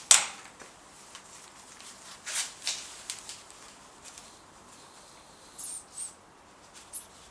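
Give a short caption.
Steel tooling being handled at a small power hammer's dies.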